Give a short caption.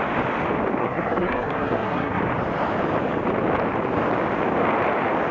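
Loud, steady wind buffeting the microphone, mixed with the rush of water along the hull of a sailing yacht driving fast under sail.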